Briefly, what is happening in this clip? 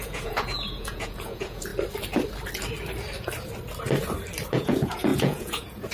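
Two people eating pav bhaji with their fingers: wet chewing and mouth clicks, with irregular sharp clicks and taps of fingers and bread on the plates.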